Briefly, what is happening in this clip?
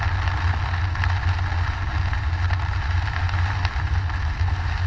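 Car driving through heavy rain, heard from inside the cabin: a steady low engine and road rumble under an even hiss of rain and tyre spray on the car.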